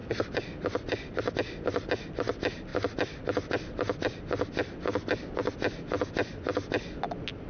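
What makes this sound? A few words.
jaw harp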